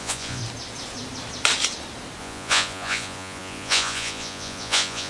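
A machete chopping into the trunk of a đao palm: about five sharp, heavy strokes a little over a second apart, some followed by a lighter knock, as the blade bites into the fibrous wood to fell the palm.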